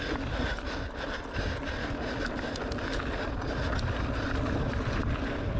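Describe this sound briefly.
Mountain bike rolling fast over dry dirt singletrack: the knobby tyre's steady rolling noise on dirt and rocks, with frequent rattles and clicks from the bike over rough ground and wind buffeting the camera microphone.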